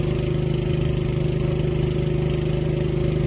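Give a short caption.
Small engine of a boom lift idling steadily.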